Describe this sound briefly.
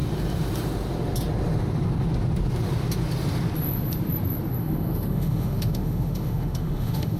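A car's engine and tyre noise heard inside the cabin while driving: a steady low rumble.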